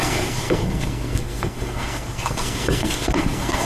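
Papers being shuffled and a book opened: soft paper rustles with a scatter of small clicks and taps, a few sharper ones about three seconds in.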